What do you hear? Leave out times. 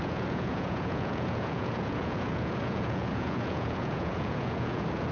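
Single-engine light airplane in cruise flight: a steady engine and propeller drone buried in heavy wind rush on a microphone mounted outside the plane, unchanging throughout.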